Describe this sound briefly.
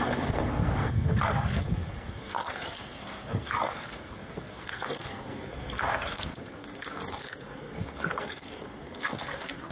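Sea kayak's double-bladed paddle dipping into the water stroke after stroke.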